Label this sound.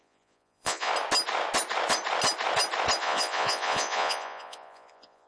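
pistol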